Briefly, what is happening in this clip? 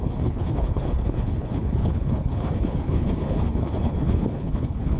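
Wind buffeting the microphone of a touring motorcycle's rider at road speed, over the motorcycle's engine running steadily.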